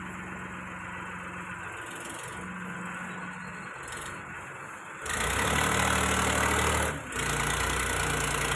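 Powertrac tractor's diesel engine running steadily. It gets much louder about five seconds in, dips briefly near seven seconds, then runs on loud.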